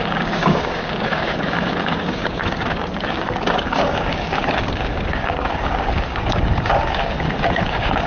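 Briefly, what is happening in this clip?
Mountain bike rolling over rock and grit: a steady low rumble from the tyres, with scattered sharp clicks and rattles from the bike.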